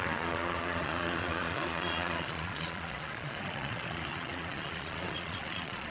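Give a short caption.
Steady road traffic noise: the engines and tyres of passing cars and trucks, an even hum with no single vehicle standing out.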